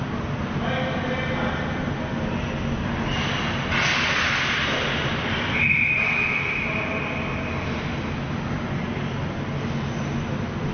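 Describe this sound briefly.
Ball hockey game in a large echoing arena.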